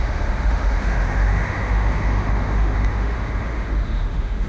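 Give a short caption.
Footsteps on a paved forest path under a steady low rumble.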